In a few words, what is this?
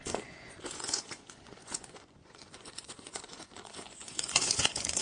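paper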